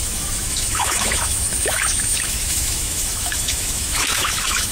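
Shallow muddy water sloshing and splashing as a round mesh hand net is swept through it by someone wading, in a few short bursts: about a second in, near two seconds, and again past four seconds.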